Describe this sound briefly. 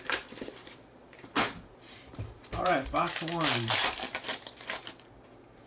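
Trading card packs and cards being handled: a string of sharp clicks and crinkles as a pack is opened and the cards are sorted.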